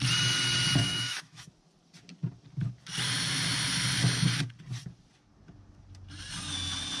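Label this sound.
cordless drill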